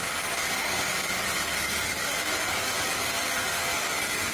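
Industrial overlock (serger) sewing machine running steadily as fabric is fed through it: an even, continuous whirring drone.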